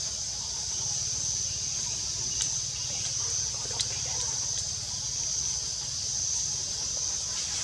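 Steady high-pitched drone of insects over a low rumble, with a couple of faint clicks.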